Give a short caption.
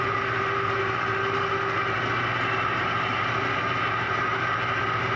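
Diesel engine of a 640 tractor running steadily at about 1800 rpm under load, powering a rotavator that tills the soil, heard close up from the driver's seat. It is a constant, unchanging engine note with a steady high whine over it.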